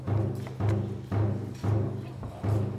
Jōnai, Kokurakita Ward, Kitakyushu, Fukuoka, Japan - New Year's Day Prayers Before Yasaka Shrine
New Year's Day Prayers Before Yasaka Shrine
福岡県, 日本, 1 January